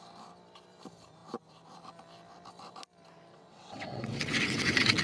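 Knife blade shaving curls off a wooden stick to make a feather stick, with faint scrapes and a few sharper clicks. After a brief break, a much louder, dense crackling rustle starts about three and a half seconds in.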